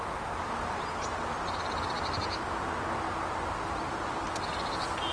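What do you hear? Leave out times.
Riverbank background: a steady low rush of outdoor noise.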